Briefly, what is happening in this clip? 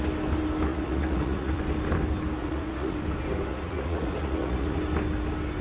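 Interior running sound of a JR East 701 series electric train: the whine of its MT65 traction motors, one steady tone that climbs slowly in pitch as the train gathers speed, over the low rumble of wheels on rail.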